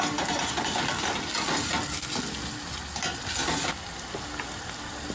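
Chopped onions and brown sugar sizzling in butter in a stainless steel pot as they sweat and caramelise, with a spoon stirring and scraping against the pot. The stirring stops about three and a half seconds in, leaving a quieter steady sizzle.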